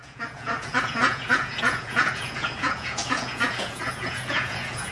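A flock of domestic ducks quacking over and over, short calls about three a second, over a low steady hum that stops near the end.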